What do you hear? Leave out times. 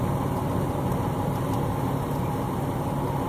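Truck engine idling steadily, a constant hum that holds one pitch throughout.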